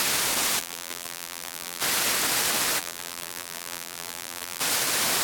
waterfall Skalce, Pohorje - from below
Pohorje, Slovenia, 21 December